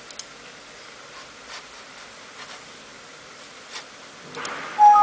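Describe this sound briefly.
A few faint computer mouse clicks.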